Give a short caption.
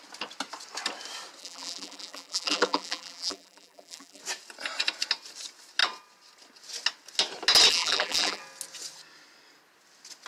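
Irregular metallic clinks, scrapes and rattles of a new CV axle, its fittings and hand tools being handled while the axle is fitted into the wheel hub. They come in bursts with quiet gaps.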